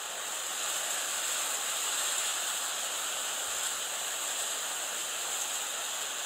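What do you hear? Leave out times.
Steady, even hiss of lakeside ambience with no distinct events.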